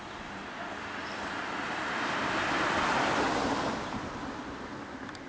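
A car passing close by on the street: road and engine noise swelling to a peak about two and a half seconds in, then fading, over steady background traffic.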